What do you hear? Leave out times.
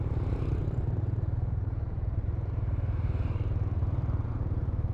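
Steady low rumble of motor vehicles on a street, heard from a moving vehicle.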